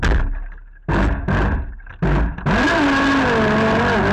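RC boat's motor given a few short bursts of throttle, each dying away quickly, then running continuously at high power from about two and a half seconds in, its pitch wavering.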